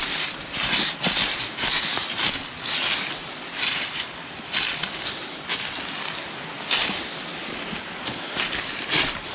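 Footsteps crunching on dry leaf litter and loose stones, a walking pace of irregular steps that come thinner after about three and a half seconds in.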